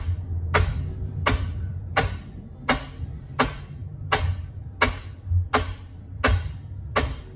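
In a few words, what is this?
metronome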